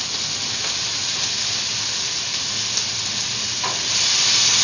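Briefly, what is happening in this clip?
Meat sizzling on a Blackstone flat-top griddle.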